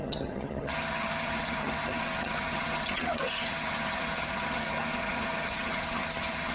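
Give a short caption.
Silicone spatula stirring sauce in a frying pan.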